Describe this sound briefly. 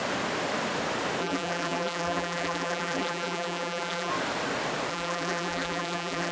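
Heavy rain, with storm water rushing down a flooded street: a loud, steady rush of water that does not let up.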